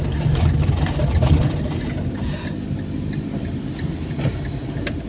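Car driving slowly, its engine and road noise making a steady low rumble that eases a little about halfway through.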